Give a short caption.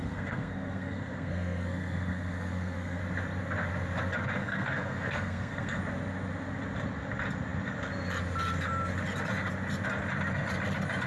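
Komatsu PC200 crawler excavator's diesel engine running as it digs.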